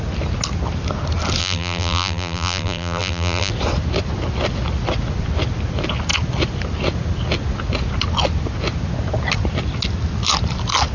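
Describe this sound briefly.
Close-miked eating sounds: a person biting, chewing and crunching mouthfuls of boiled buffalo offal and raw vegetables, with wet mouth clicks.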